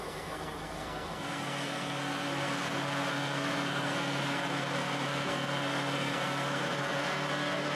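Steel-mill slab carrier running with a steady engine hum, picking up and growing louder about one and a half seconds in.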